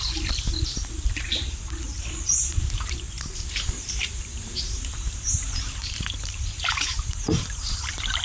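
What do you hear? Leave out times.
Wooden hand paddle dipping and water sloshing and dripping around a small rowboat.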